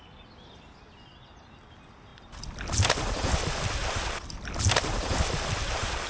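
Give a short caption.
Small birds chirping faintly over quiet outdoor background.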